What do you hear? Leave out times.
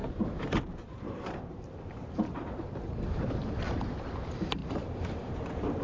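Wind buffeting a microphone over a steady low rumble, broken by frequent sharp knocks.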